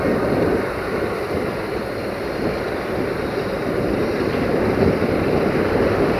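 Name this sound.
locomotive horn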